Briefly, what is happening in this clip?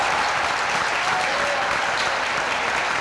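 Audience applauding.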